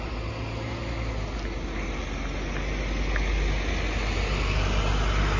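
Idling engines of parked fire engines: a steady low hum under a rushing noise, growing louder toward the end as the aerial ladder truck comes close.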